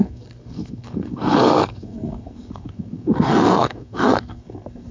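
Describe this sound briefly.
Packed Argo cornstarch being squeezed and crumbled over a plate: a continuous run of short, uneven crunchy squeaks as the powder compresses and breaks, with chunks and powder falling onto the pile.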